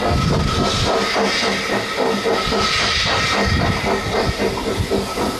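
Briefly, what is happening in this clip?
Narrow-gauge steam locomotive hauling a train.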